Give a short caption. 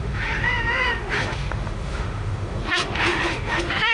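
Tabby cat making a run of warbling, trilling chirps and meows, about eight calls with short pauses between them.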